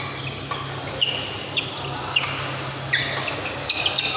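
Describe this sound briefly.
Badminton doubles rally: an irregular series of sharp squeaks and clicks from shoes squeaking on the court mat and rackets hitting the shuttlecock, over a steady low hum.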